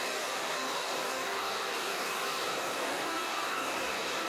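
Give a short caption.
Small engine of a self-propelled crawler pesticide sprayer running steadily under load, a loud, even drone with a constant high whine.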